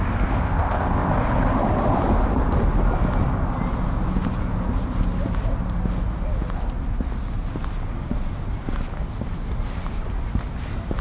Av. Panorama, Valle del Campestre, León, Gto., Mexico - Caminando por la acera del parque panorama.
Walking down the park sidewalk panorama.
I made this recording on February 27, 2020, at 6:53 p.m.
I used a Tascam DR-05X with its built-in microphones and a Tascam WS-11 windshield.
Original Recording:
Type: Stereo
Esta grabación la hice el 27 de febrero 2020 a las 18:53 horas.
27 February 2020, 18:53